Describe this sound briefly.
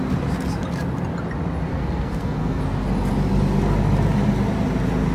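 Crowd murmur over a steady low hum of road traffic and engines.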